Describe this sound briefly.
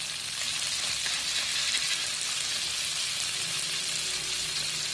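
Shrimp and sliced garlic frying in oil in a wok, a steady sizzle.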